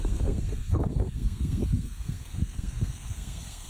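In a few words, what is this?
wind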